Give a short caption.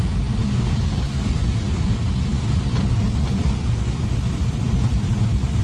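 Cessna 172's piston engine and propeller running steadily.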